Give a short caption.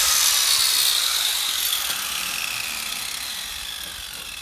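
Angle grinder cutting a stone slab, a loud steady high-pitched grinding.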